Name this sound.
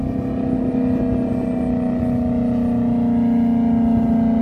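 siren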